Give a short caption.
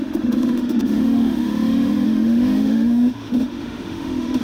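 Dirt bike engine running on a trail ride, its pitch rising in short rev surges several times and falling back as the throttle is eased.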